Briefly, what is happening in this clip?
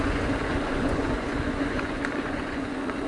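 Mountain bike rolling fast down a dirt trail: wind rushing over the camera microphone and the tyres grinding on packed dirt and gravel, with a steady hum and a few sharp knocks from bumps.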